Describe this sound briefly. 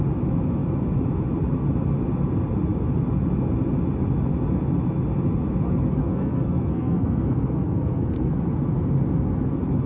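Steady low rumble inside the cabin of a Boeing 737-9 MAX in flight after takeoff, its CFM LEAP-1B engines and the air noise heard from a window seat, with a faint steady hum above it.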